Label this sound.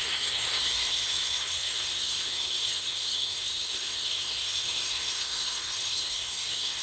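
angle grinder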